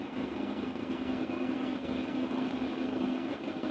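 A steady low machine hum with a faint constant tone and no changes.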